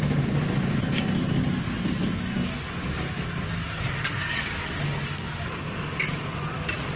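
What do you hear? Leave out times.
Street food stall ambience.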